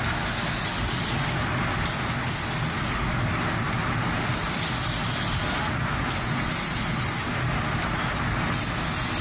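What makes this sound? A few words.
spray gun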